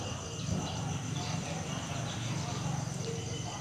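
Steady high-pitched insect trilling over a low, even hum.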